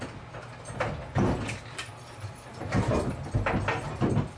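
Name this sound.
handling noise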